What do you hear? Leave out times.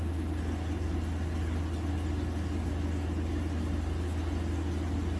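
Aquarium pump motor humming steadily, a constant low hum with no change.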